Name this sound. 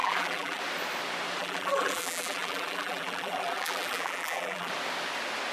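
woman's voice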